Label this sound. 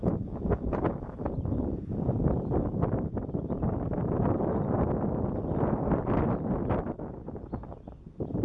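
wind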